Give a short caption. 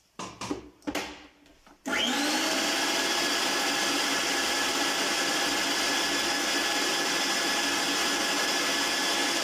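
Arno stand mixer's motor whipping cream with its wire whisk in a steel bowl.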